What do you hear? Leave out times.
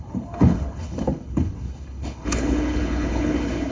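Scattered light knocks and clicks of plastic and metal parts being handled: a flange and a green cutting disc being fitted onto the motor shaft inside a PVC box.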